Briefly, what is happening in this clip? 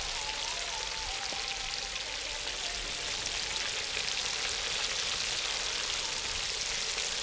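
Marinated fish steaks sizzling in hot oil on a large flat tawa, a steady hiss of frying.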